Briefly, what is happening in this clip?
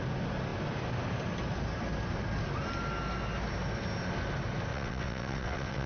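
Cockpit noise of a de Havilland Canada DHC-6-300 Twin Otter: its two Pratt & Whitney PT6A turboprop engines and propellers running steadily, with a thin high turbine whine over the drone.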